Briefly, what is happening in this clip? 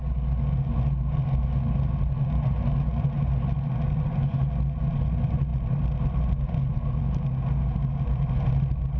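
Steady rush of wind and tyre noise on a bike-mounted camera's microphone while riding at race speed on wet roads.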